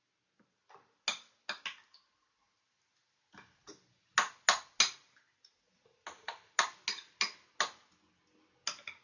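A hand mixing and kneading soft wheat-flour dough in a ceramic bowl, making irregular sharp clicks and taps against the bowl, busiest in the second half.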